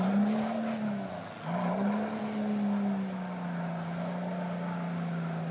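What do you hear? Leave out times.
Nissan Patrol 4x4's engine revving hard in a deep mud pit: a few quick rises and falls in revs.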